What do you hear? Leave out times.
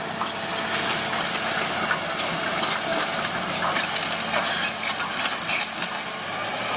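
John Deere tracked excavator's engine running steadily under load while it tears into a wood-frame house: timber cracking and splintering and debris crashing down continuously, with many sharp cracks.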